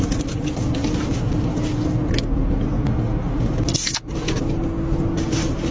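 Steady rush and low hum of a car's running engine heard inside the cabin. About four seconds in, a short sharp hiss comes as a drink can is opened.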